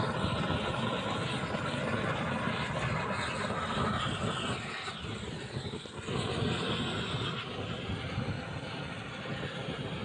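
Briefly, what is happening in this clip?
Gas roofing torch burning steadily as its flame heats and melts the overlap seam of a torch-on bitumen waterproofing membrane.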